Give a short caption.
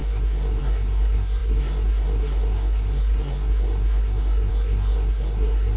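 Steady low electrical mains hum with a buzzy ladder of overtones, unchanging in pitch and level.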